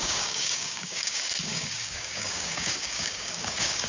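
African elephant feeding on a leafy branch: scattered crackles and snaps of twigs and leaves being stripped and chewed, the sharpest about one and a half seconds in.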